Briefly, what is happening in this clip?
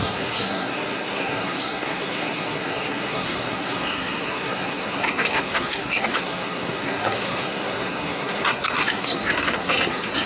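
Bulbuls calling.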